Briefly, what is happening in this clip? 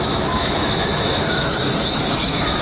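Natural outdoor ambience: insects droning steadily.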